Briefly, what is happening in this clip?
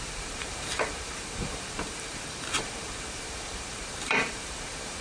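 Kitchen knife cutting green bell pepper on a cutting board.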